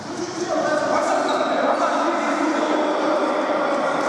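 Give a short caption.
Futsal match play in a large, echoing sports hall: a ball being kicked and bouncing on the court floor under players' shouts, which ring on in the hall's reverberation.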